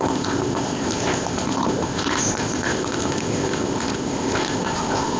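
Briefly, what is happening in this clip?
A cat and dogs chewing small pet treats: scattered crisp crunches and clicks.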